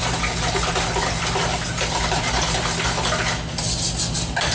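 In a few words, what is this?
whisk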